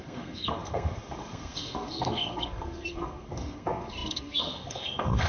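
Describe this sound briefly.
Barn sounds of young horses at the stall bars.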